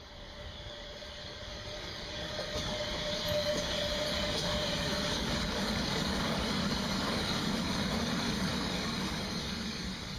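A string of coupled DB electric locomotives rolling past. The wheels rumble and clatter on the rails, growing louder as the engines draw alongside, then fading near the end as they move away.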